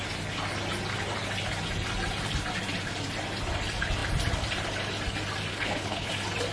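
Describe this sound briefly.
Water trickling and splashing steadily, with many small drips, over a low steady hum.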